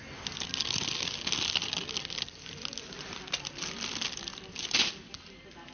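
Plastic crisp packet crinkling as it is handled, heaviest for a couple of seconds about half a second in, with one sharp loud crackle near the end before the sound cuts off abruptly.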